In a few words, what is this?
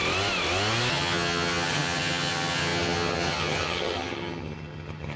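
chainsaw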